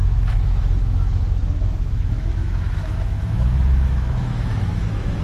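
A vehicle engine running at idle: a steady low rumble that swells briefly about four seconds in.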